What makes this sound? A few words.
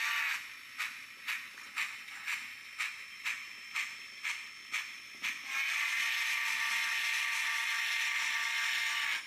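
model train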